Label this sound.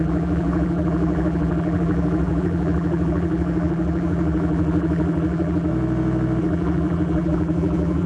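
aircraft engine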